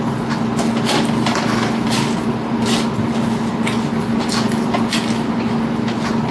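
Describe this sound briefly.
Close-up eating sounds: a man chewing a bite of pizza, with a few short clicks and taps as he handles fish sticks on a metal baking sheet.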